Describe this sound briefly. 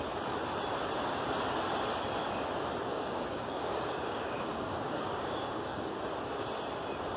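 Freight train cars rolling past at close range, steel wheels on the rails making a steady, loud rushing rumble that swells slightly now and then.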